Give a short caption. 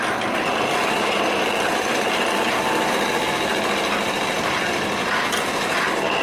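Exercise bike flywheel spinning, with a small AC ceiling fan motor held against its rim and driven by friction as a generator: a steady mechanical whirring.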